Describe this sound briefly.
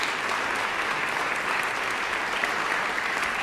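Audience applauding, a dense steady clapping that holds at an even level throughout.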